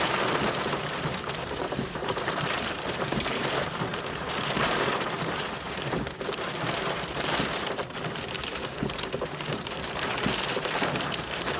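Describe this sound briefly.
Thunderstorm.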